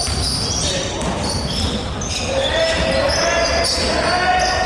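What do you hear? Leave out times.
A basketball bouncing on a wooden court during a game, amid players' and spectators' voices, in a large reverberant sports hall.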